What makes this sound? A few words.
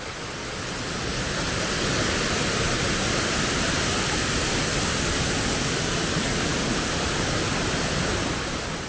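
waterfall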